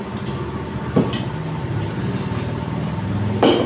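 A spoon clinks against a ceramic bowl a couple of times, then a louder clink near the end as the bowl is set down on the table. A steady low motor hum runs underneath.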